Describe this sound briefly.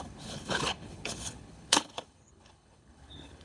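Pencil scratching marking lines on a 6 mm MDF board, drawn against a steel try square, in short strokes.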